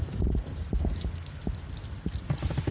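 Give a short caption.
Wind rumbling unevenly on the microphone, with scattered irregular ticks and clicks throughout.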